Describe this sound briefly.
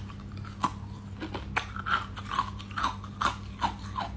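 A person biting and chewing crunchy green-coloured edible ice: sharp crunches come in quick runs all through, with a few louder bites, over a low steady hum.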